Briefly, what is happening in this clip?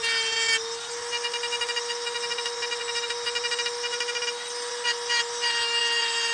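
Handheld rotary engraving tool running with a steady high whine, its bit scratching against dark stone in short, repeated bursts as it cuts lines.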